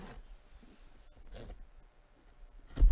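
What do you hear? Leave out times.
A cardboard jersey box being opened by hand: two short rasps of packing tape being slit and torn.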